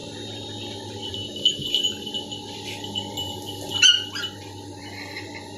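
Shih Tzu giving a short, high-pitched yap about four seconds in, with a few quieter sounds before it, over a steady background hum.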